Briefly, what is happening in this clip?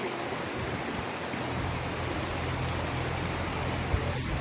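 Steady rush of a stream's flowing water.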